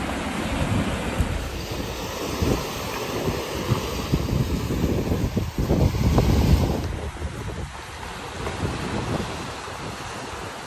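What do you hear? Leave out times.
Sea waves washing against a rocky shore, with wind buffeting the microphone.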